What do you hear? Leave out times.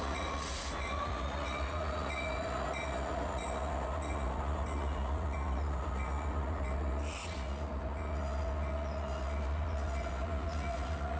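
Freight cars of a Canadian National train rolling past: a steady low rumble of wheels on rail with thin gliding wheel squeal.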